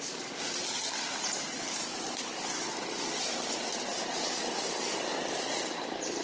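Steady outdoor background noise with irregular brief high-pitched hissy flickers throughout.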